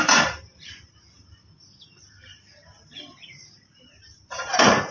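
A metal pot lid clatters against the cookware briefly at the start and once more, loudly, near the end. Faint bird chirps sound in the quiet between.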